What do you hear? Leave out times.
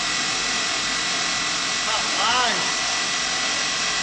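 Metal lathe running fast with a motorcycle crankcase spinning in its chuck while the boring tool cuts out the cylinder opening: a steady machining whir with several constant pitches.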